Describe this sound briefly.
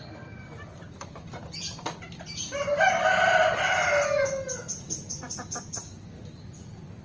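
Chickens: wing flapping and scattered knocks as a white hen is handled out of a bamboo cage.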